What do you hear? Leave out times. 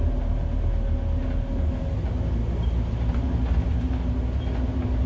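On-board sound of a Scania N230UD double-decker bus on the move, its engine freshly rebuilt: the diesel engine's steady drone over deep road rumble.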